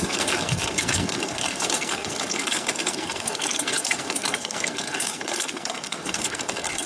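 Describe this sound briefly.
A kart rolling downhill on a bumpy dirt track: tyres rumbling over the ground and the frame rattling.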